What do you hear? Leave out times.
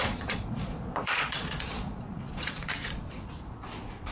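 Wooden test blocks and metal bar clamps being handled on a steel workbench as the clamp screw is turned: a run of scattered clicks and knocks.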